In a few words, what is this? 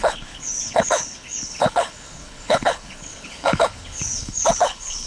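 tortoise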